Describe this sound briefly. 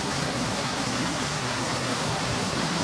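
Steady, even hiss of background noise picked up by open microphones, with nothing else standing out.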